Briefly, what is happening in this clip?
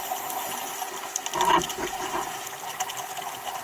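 Scuba diver breathing through a regulator, heard underwater.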